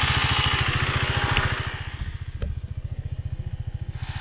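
Motorcycle engine idling with a steady, even low thump, plus a single short click about two and a half seconds in.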